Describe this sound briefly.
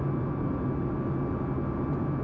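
Cabin roar of a Boeing 737 MAX 8 in climb, heard from a window seat by the wing: its CFM LEAP-1B turbofans give a steady low rumble with a steady high tone running over it.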